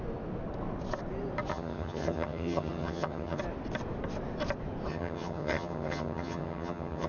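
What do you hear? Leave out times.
ShanZu chef's knife chopping onion on a wooden cutting board.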